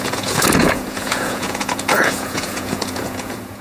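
Cardboard box and paper insert rustling and scraping as a tightly fitting drone battery is worked out of them by hand, with two louder rustles, one just under a second in and one about two seconds in.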